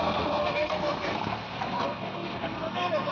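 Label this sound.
tractor engine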